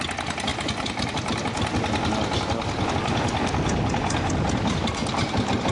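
A wooden motorboat's engine running steadily at cruising speed, a fast, even chugging.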